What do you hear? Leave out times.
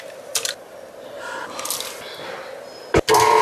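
Tilt-head stand mixer with a wire whisk beating butter, sugar and egg in a glass bowl: the motor runs in two short bursts and stops.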